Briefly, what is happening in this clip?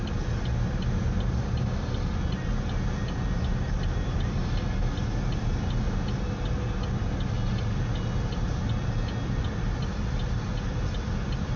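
Car running slowly on the road, heard inside the cabin as a steady low rumble of engine and tyres, with a faint regular ticking over it.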